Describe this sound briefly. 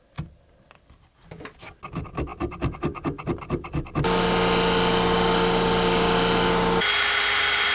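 Hand woodworking on wooden tanto fittings: a blade scraping and cutting into the wood, knocks, and runs of rapid rubbing and sawing strokes.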